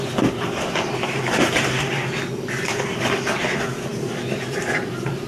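Cardboard shipping box being handled and opened by hand: flaps rustling and scraping, with light knocks about half a second and one and a half seconds in, over a steady low hum.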